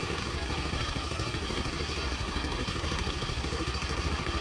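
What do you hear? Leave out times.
Troy-Bilt Pony riding mower's single-cylinder overhead-valve engine running steadily just after starting, with its valve cover off so the rocker arms are exposed. This is its first run after a bent push rod was replaced and the valves adjusted.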